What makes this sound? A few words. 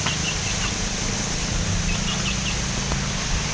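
bird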